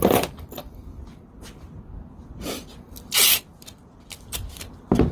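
Handling noises from masking up brake calipers with masking tape: scattered clicks and rustles, a brief loud rasp about three seconds in, and a sharp click near the end.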